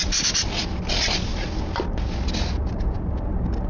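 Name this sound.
hand rubbing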